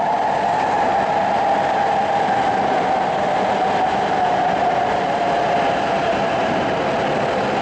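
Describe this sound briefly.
H5-series Shinkansen arriving at a station and slowing to a stop: a steady rush of the train along the platform.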